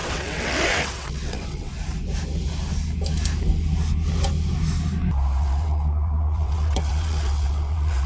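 A hand stirring and squeezing glitter-coated water beads (Orbeez) in a stainless steel pot: the beads rustle and shift against each other and the pot, with scattered small clicks. A steady low rumble underneath cuts off suddenly near the end.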